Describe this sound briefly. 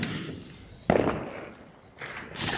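Firework bangs, about three, each with an echoing tail.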